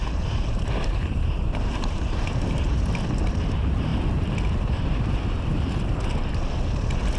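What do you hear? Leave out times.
Steady wind rush and low rumble buffeting an action camera's microphone on a downhill mountain bike descending at speed, with the knobby tyres rolling over dry dirt. Scattered sharp clicks and rattles from the bike come through the noise.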